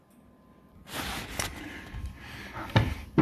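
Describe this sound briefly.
Wooden lazy Susan turntable being rotated.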